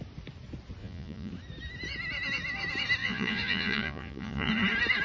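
A horse whinnying: a long, wavering, high-pitched call starting about two seconds in, breaking off briefly and resuming near the end. Faint hoofbeats of an Icelandic horse at tölt run underneath.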